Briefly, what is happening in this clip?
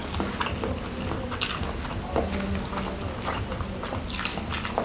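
Fingers tearing apart a whole fried gourami coated in sambal.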